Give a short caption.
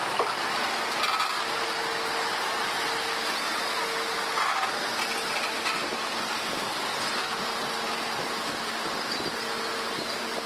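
Converted KRD diesel railcar set rolling slowly past at close range: a steady mechanical noise of its engines and running gear, with a few scattered clicks.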